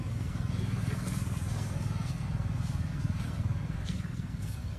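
A steady low engine rumble, like a motor vehicle idling nearby, with a few faint clicks over it.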